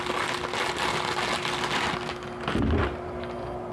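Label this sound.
plastic wrapping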